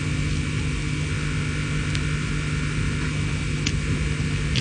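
Steady low electrical hum with background hiss, with a few faint clicks.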